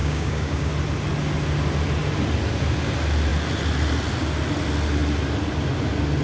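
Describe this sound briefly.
Passenger train moving slowly through a station platform.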